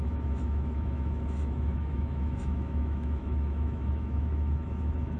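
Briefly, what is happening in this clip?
Cabin noise of a CRJ-200 regional jet in flight, heard from inside: a loud, steady rush of air and engine noise.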